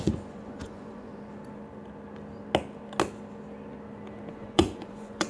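Several sharp clicks and light knocks, spaced irregularly, as a wristwatch and its leather strap are handled and set against a hard table top.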